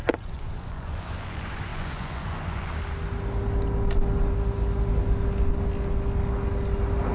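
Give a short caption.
Cessna Caravan's PT6A turboprop being cranked by its starter with the propeller not yet turning.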